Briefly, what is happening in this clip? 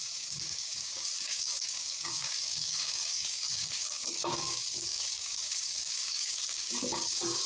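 Chopped onions with spices frying in oil in a steel pan, sizzling steadily while a spatula stirs and scrapes against the metal.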